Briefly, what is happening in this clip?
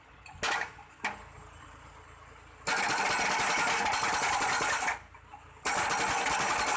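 Crash barrier post-driving machine hammering a steel guardrail post into the ground: an engine running with a few sharp clanks.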